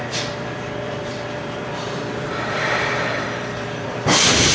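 Seoul Metro 2000-series subway car coming to a stop at a station, heard from inside as a steady hum with a few level tones. About three and a half seconds in, a sudden loud hiss sets in and keeps going.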